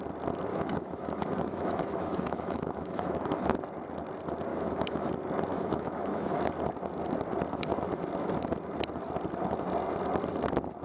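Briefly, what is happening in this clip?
Wind noise over a bicycle-mounted camera's microphone, with the hiss of tyres on a wet road and frequent sharp ticks of raindrops striking the camera housing.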